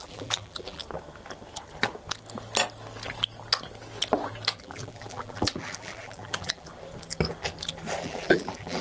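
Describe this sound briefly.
Close-up eating sounds of people biting and chewing fried chicken nuggets and instant noodles: irregular sharp mouth clicks, smacks and wet chewing.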